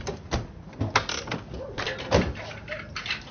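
A door or gate being handled: a series of sharp clicks and knocks, the loudest about two seconds in.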